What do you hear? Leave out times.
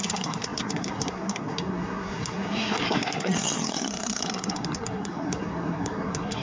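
Ultralight spinning reel's drag clicking in rapid ticks as a hooked trout runs and takes line. It comes in a few louder surges.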